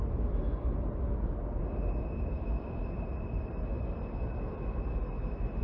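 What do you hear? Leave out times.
New York City subway train running through an underground station: a heavy, steady low rumble.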